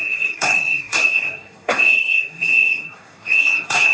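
A shrill, steady whistle tone sounding in short repeated blasts, with four sharp knocks on the customers' metal helmets as the bartender strikes them.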